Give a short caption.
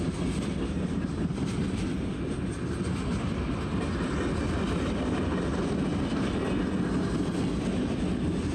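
Freight train cars rolling past: a loud, steady rumble of steel wheels on rail, with scattered clicks as the wheels cross rail joints.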